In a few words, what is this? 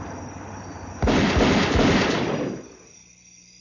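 car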